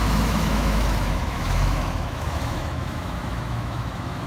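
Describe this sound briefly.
City buses running in a bus terminal: steady diesel engine rumble.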